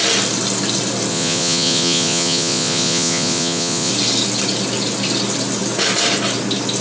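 Battered pork shoulder pieces deep-frying in hot oil in an enamel pot, a steady sizzle of the crust crisping up. A short knock about five and a half seconds in.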